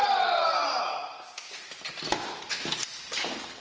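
A man's drawn-out 'ohh' exclamation, falling in pitch over about a second, followed by a few sharp light taps.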